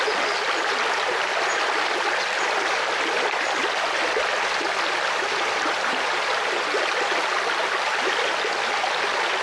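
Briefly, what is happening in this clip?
Small trout stream flowing: a steady rush of running water.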